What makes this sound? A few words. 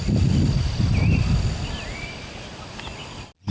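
bird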